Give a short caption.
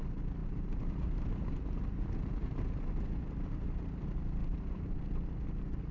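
Yamaha V Star 1300's V-twin engine running steadily at highway cruising speed, about 70 mph, with a constant rush of wind and road noise.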